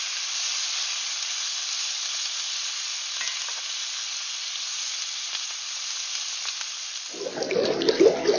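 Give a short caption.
Beef shank in gravy sizzling steadily on a hot sizzling plate.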